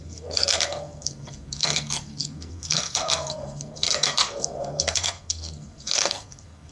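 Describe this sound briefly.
Clear plastic strip crinkling and crackling as it is stretched and wound tightly around a mango stem cutting to seal it for rooting.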